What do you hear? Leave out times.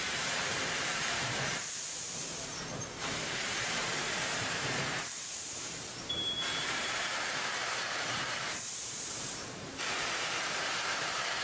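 Automatic bag-packing line running: a steady mechanical din.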